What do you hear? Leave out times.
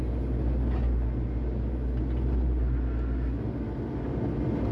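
Excavator's diesel engine running steadily under hydraulic work as the bucket moves dirt, heard close from the operator's seat, with a few short knocks along the way.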